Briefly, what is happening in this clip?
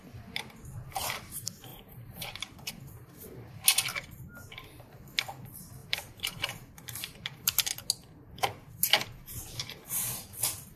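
Printhead cable connectors and flat ribbon cables being handled and plugged in by hand: irregular small plastic clicks and rustles, scattered throughout, over a steady low hum.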